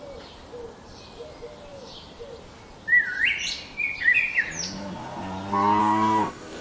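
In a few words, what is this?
cow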